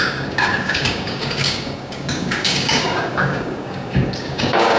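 Electrical box and its cables being worked into a hole in a wall by hand: a string of short scrapes, rustles and clicks, with a louder scrape about four and a half seconds in.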